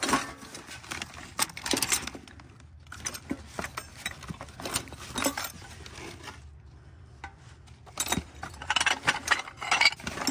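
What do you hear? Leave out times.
Hands rummaging through a box of junk: glass bottles clinking and knocking together amid plastic and paper rustling, in bursts of rapid clinks.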